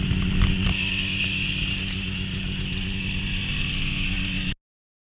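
Ski-Doo Skandic 377R snowmobile's two-stroke engine idling steadily, with a couple of knocks about half a second in; the sound cuts off suddenly about four and a half seconds in.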